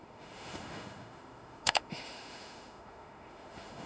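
Two sharp clicks in quick succession about two seconds in, over a faint rustle.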